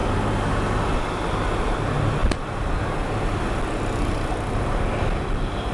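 Riding noise from a Kawasaki Versys 250 motorcycle in traffic: a steady rumble of wind on the camera microphone with engine and road noise beneath. A single sharp click comes about two and a half seconds in.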